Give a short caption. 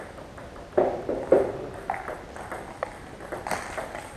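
Table tennis ball bouncing and clicking on table and floor in irregular single hits.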